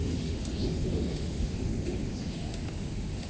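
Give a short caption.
Outdoor ambience: a steady low rumble with scattered short, faint high chirps.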